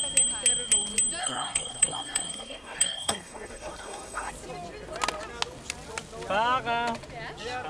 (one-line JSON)
{"title": "Bundesplatz, Bern, Schweiz - Amnesty International bycicle activists", "date": "2012-06-27 14:16:00", "description": "Amnesty International activists bycicle to create awareness for the Global Arms Treaty that will be discussed at the U.N. in the next few weeks. Recording was done for radio station Radio Bern RaBe.", "latitude": "46.95", "longitude": "7.44", "altitude": "553", "timezone": "Europe/Zurich"}